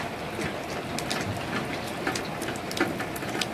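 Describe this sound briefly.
Light rain falling on leaves: a steady hiss dotted with many separate drops pattering and clicking irregularly.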